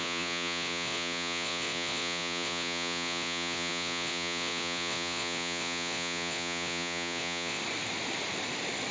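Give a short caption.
Mountain stream rushing over a small rocky cascade: a steady, continuous rush and splash of falling water.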